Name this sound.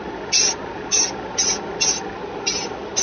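spray can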